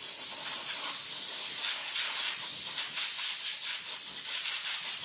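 Compressed air hissing steadily from a nozzle, blowing dirt off the top of the fuel tank around the fuel pump module so none falls in when the pump comes out.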